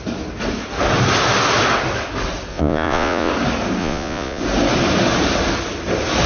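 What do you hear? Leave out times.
Long-handled roller spreading water-based coating over timber floorboards.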